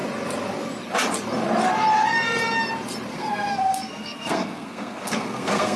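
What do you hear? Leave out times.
JCB backhoe loader's diesel engine running steadily.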